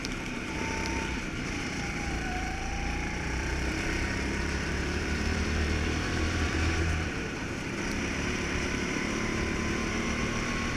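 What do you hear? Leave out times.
Go-kart engine running at speed on a track, its pitch rising and falling as the kart accelerates and slows through the corners, with a steady rush of wind and road noise on the onboard microphone.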